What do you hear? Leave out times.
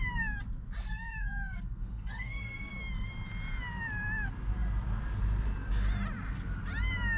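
Very young kittens mewing: thin, high calls, first a few drawn-out ones.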